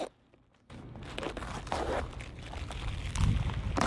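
Packing tape being ripped off a cardboard shipping box and the cardboard torn open: a crackly tearing and crinkling that starts about a second in, with one sharp, loud rip near the end.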